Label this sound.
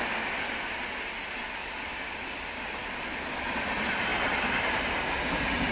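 train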